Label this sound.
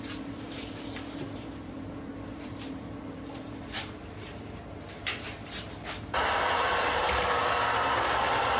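food processor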